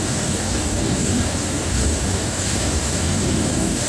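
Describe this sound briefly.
KSRTC Airavat Club Class bus on the move: a steady low rumble of engine and road noise.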